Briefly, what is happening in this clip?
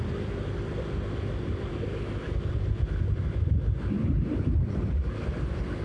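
Wind buffeting the microphone of a moving motorcycle rider, a steady low rumble with the motorcycle's engine humming underneath.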